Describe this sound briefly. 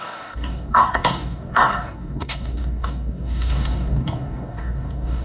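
Kitchen scissors snipping green onions into a plastic chopper bowl.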